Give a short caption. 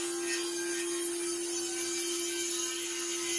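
Table saw running with a steady hum, making two rip cuts through an end-grain wood butcher block to trim its edges flat and parallel.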